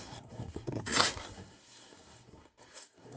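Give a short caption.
Snow shovel scraping and scooping deep snow off a wooden deck, a run of scrapes and thumps.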